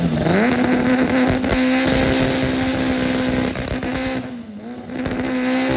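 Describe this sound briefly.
Drag-race car's engine revving hard.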